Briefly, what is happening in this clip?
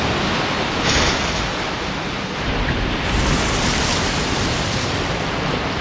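Rough surf in a tidal pass: a steady rush of breaking waves and churning water.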